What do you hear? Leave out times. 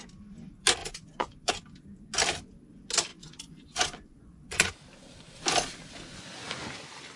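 Metal cutlery clinking as it is put away into a kitchen drawer's cutlery tray.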